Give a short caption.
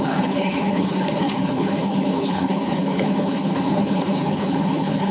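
A loud, steady mechanical drone with a constant hum that does not change.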